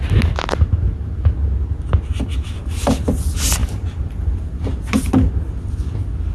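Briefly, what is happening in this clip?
Paperback books being handled on a metal library shelf: several knocks and short scraping rustles as the books are pushed aside and one is slid out of the row, over a steady low rumble.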